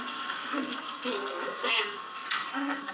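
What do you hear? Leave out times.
Several people talking at once and indistinctly in a small room, no single voice standing out.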